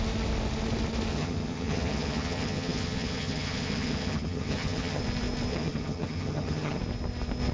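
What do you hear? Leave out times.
3DR Solo quadcopter's electric motors and propellers humming steadily in flight, with a faint high whine over a continuous rushing noise.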